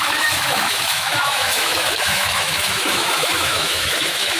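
Muddy floodwater running and splashing: a steady watery noise dotted with many small splashes.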